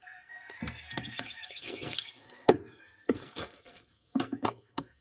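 Knocks and clacks of a wooden formwork mold and its metal latches being handled, a string of separate hits with one sharp knock about halfway through.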